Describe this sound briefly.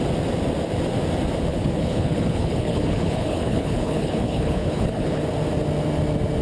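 Motorcycle running at high speed, with heavy wind rush over the microphone and a steady engine whine that creeps up in pitch.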